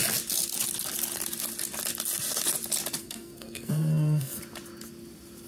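Foil Pokémon booster pack wrapper crinkling and tearing as it is opened by hand, loudest just after the start. A brief hummed voice sound comes about three and a half seconds in.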